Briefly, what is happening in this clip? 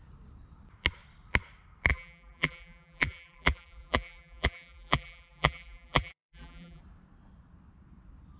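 A wooden mallet driving a wooden tent peg into the ground.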